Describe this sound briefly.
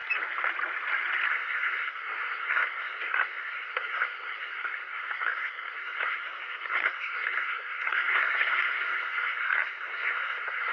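Racing kayak being paddled: the paddle blades splash into the water at an irregular rhythm over the steady rush of water along the hull.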